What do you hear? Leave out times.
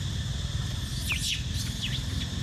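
Steady high insect drone over a low rumble.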